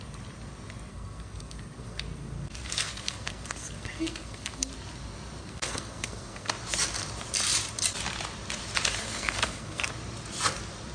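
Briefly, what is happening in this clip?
Dry spaghetti and its plastic packet clicking, crackling and crinkling as the sticks are handled and tipped into a pot of water.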